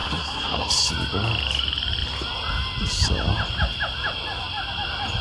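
Outdoor animal calls: repeated short chirps, then a quick run of about a dozen falling notes in the middle, over a steady high-pitched tone and a low rumble.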